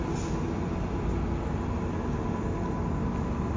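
Steady rumble of downtown city street noise, with a faint steady hum running through it.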